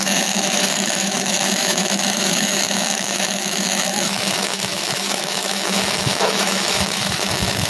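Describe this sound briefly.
Arc welding on the steel loader bucket.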